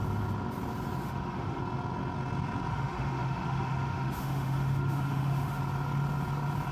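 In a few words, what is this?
air compressor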